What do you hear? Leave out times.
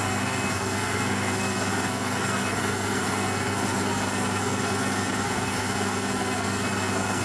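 Sandblasting cabinet in use: a steady hiss of blast air and abrasive from the gun, with the air compressor's motor running as a steady hum underneath, as rust is stripped from a blower housing.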